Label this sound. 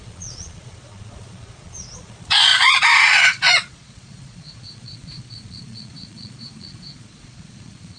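rooster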